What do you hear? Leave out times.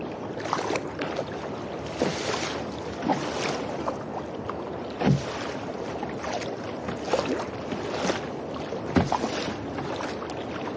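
Choppy water rushing and slapping against a sea kayak's composite hull as it is paddled.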